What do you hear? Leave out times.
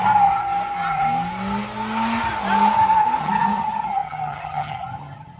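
Polaris Slingshot doing a burnout in circles. Its rear tyre squeals in one long, slightly wavering screech, while the engine revs rise and fall over and over.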